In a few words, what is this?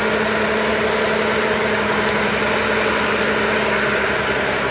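tractor engine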